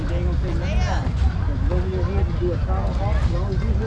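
Unintelligible voices of players calling out across a baseball field, over a steady low rumble on the microphone.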